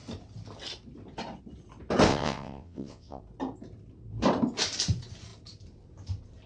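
Kitchen handling sounds: a string of knocks and clatters, as of cupboard doors and food being set on a counter, with two louder thuds about two seconds in and about four and a half seconds in.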